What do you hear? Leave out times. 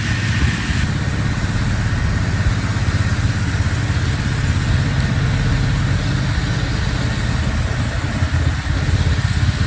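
Small engine of an irrigation water pump running steadily at constant speed and driving a sprinkler gun, with a faint hiss of spraying water.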